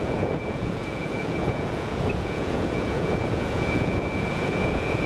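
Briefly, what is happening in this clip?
Steady drilling-rig machinery noise with a thin, steady high-pitched whine over it, and wind buffeting the microphone.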